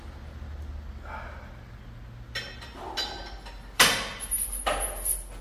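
Gym weights clanking: a few knocks, then one hard metallic clank that rings on briefly, and more knocks after it, over a steady low hum.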